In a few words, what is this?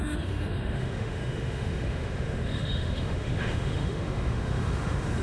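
road traffic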